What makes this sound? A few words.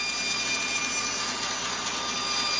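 band saw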